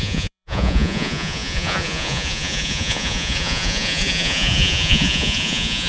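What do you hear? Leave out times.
Whole fish frying in oil in a pan on a portable gas camp stove: a steady sizzle, with low wind rumble on the microphone.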